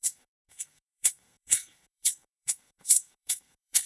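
Toothbrush bristles flicked repeatedly with a finger to spatter gold paint: a run of short, faint flicks, about two a second.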